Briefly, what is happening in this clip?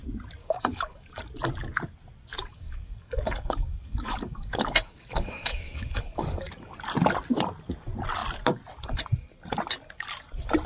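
Water slapping and lapping against the hull of a small outrigger boat, heard as many irregular sharp clicks and knocks over a steady low rumble.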